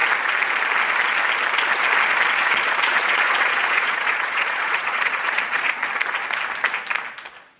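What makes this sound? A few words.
applause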